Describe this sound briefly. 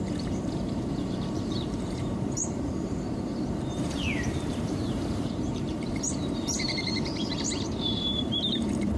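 Caged quails chirping.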